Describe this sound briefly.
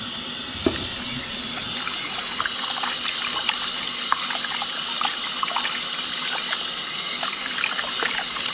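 Kitchen faucet running steadily into a bowl in a stainless steel sink, with water splashing as gloved hands swish and squeeze fish fillets to rinse the blood out.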